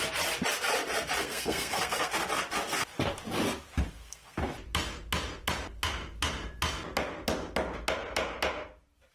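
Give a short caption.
Hammer driving nails into pine boards.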